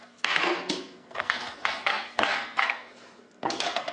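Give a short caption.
Plastic wrap crinkling and cardboard rustling and rubbing as a sealed hockey card box is unwrapped and opened by hand. The sound comes in irregular bursts.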